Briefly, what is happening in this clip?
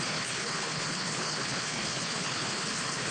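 Steady faint hiss of outdoor background noise, with a few faint ticks.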